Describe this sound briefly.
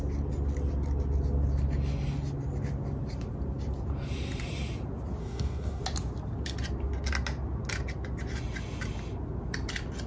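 Hand rubbing and scratching with a scouring pad as a part is wiped clean.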